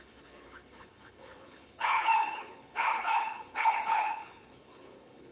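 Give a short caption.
A dog barking in short repeated barks.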